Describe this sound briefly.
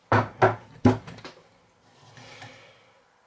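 Crockery and cutlery handling: a ceramic mug and a spoon clinking, with knocks of things set down on a hard counter.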